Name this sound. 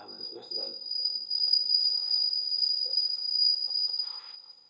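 high-pitched tone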